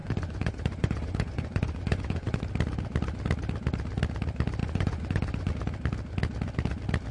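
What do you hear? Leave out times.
Harley-Davidson Forty-Eight's air-cooled 1200 cc V-twin running through a Vance & Hines exhaust: a steady stream of sharp, rapid exhaust pulses.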